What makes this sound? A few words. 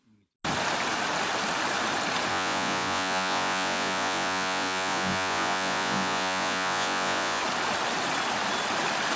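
river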